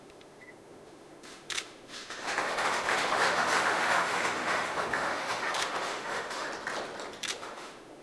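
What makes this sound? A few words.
applause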